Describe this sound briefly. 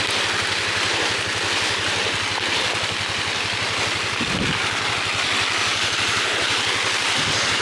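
Four-wheeler engine idling steadily, with crunching and rustling of dry leaves and brush now and then.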